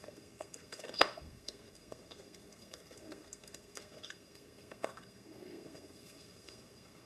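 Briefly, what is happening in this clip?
Metal hand tools and engine parts clicking and clinking during work on a Yamaha TDR250 engine's intake side, with scattered light taps and a few sharp clicks.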